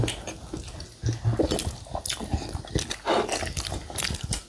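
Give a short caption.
People eating barbecue buffalo wings and seafood-boil shrimp close to the microphone: irregular biting, chewing and crunching noises with no steady rhythm.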